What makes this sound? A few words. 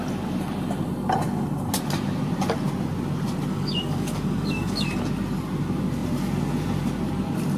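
bird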